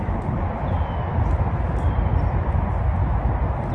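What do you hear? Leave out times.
Steady outdoor roadside noise with a low rumble of highway traffic and wind, slowly growing louder.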